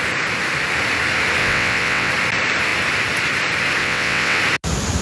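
Heavy rain falling in a steady hiss, which cuts off abruptly near the end. It is followed by gusts of wind buffeting the microphone.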